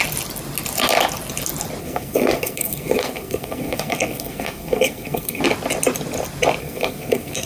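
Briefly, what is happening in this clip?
A person chewing and crunching dry chunks of edible clay.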